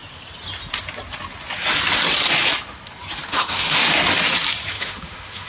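Dog rummaging through newspaper inside a plastic pet carrier: paper rustling and crumpling in two loud spells, the first about one and a half seconds in and the second about three and a half seconds in, with a few light clicks between.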